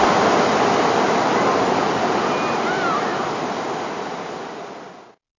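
Ocean surf washing onto a beach, a steady rush of noise that fades away and cuts off just over five seconds in.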